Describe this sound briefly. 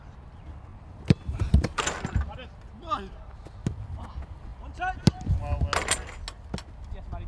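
Footballs being kicked in shooting practice.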